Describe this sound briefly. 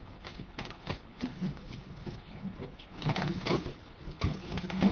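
A long cardboard box being opened by hand: the tape along its top seam is torn and the flaps are pried apart.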